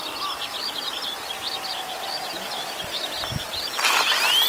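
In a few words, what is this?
electric motor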